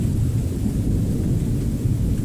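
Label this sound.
thunder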